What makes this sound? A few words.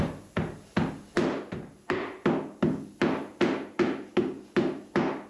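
sand rammer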